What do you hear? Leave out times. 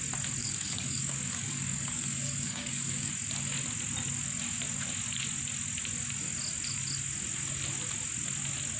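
Evening chorus of crickets: a steady high-pitched trill, with a low repeating pulse beneath it, occasional short high chirps and a few faint clicks.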